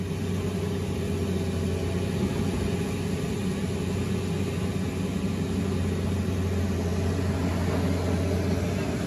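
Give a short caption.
Diesel engine of a Volvo tracked excavator running at a demolition site, its note rising and falling as it works, with two sharp knocks of debris in the latter part.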